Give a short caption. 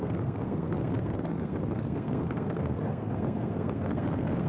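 Wind buffeting the microphone of a moving motorcycle, with engine and road noise underneath.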